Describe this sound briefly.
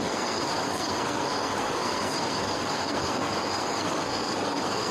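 Outdoor ambience dominated by insects trilling, a steady pulsing high-pitched chorus, over a low background hiss, with a few faint ticks.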